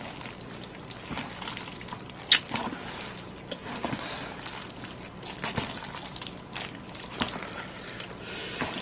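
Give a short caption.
Chopsticks stirring and lifting jjajangmyeon noodles coated in black bean sauce in a bowl: soft, wet, sticky squelching of the noodles with scattered small clicks of chopsticks against the bowl.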